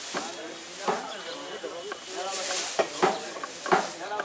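Knife chopping green capsicums on a thick wooden block: irregular sharp knocks of the blade on the wood, several of them close together in the second half, over a steady hiss and faint background voices.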